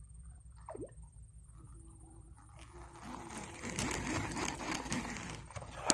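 Crackly rustling and handling noise with small clicks as an angler handles and swings a baitcasting rod and reel through tall grass, with a single sharp click about five and a half seconds in and a short rustle near the end.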